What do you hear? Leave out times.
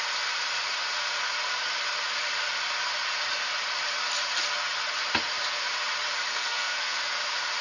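Steady hiss of a workshop machine running in the background.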